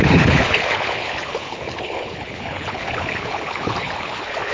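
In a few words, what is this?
waves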